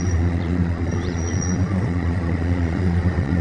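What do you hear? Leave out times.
GEK-class diesel locomotive No. 4045 running steadily as it hauls passenger coaches across a steel truss bridge, a continuous low rumble.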